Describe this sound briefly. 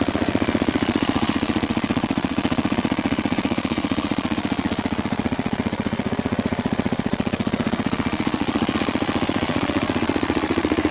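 2006 Yamaha Raptor 700R's single-cylinder four-stroke engine idling steadily.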